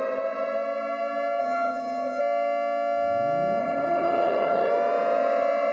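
Air-raid siren winding up and holding a steady wail, with a second siren rising in about two and a half seconds in and sounding alongside it.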